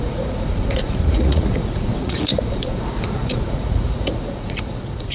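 Scattered short clicks and knocks of hands working the stock blow-off valve and its hoses off the intercooler piping of a Mitsubishi Lancer Evolution X, over a low background rumble.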